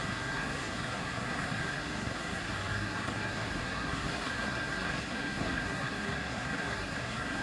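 Steady mechanical drone with a constant faint high whine running through it, unchanging throughout.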